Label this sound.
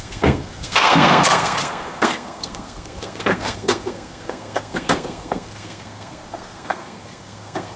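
pistol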